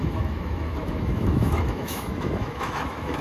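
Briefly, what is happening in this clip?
McNeilus ZR automated side-loader garbage truck with its diesel engine running in a steady low drone.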